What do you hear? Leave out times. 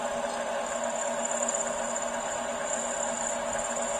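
MJ9512B mini lathe running, its chuck spinning, with a steady mechanical whir from the motor and gearing.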